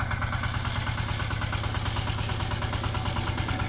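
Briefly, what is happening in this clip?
Engine of a two-wheel walk-behind tractor (power tiller) running steadily with an even, rapid beat while it pulls a loaded-down wooden cart.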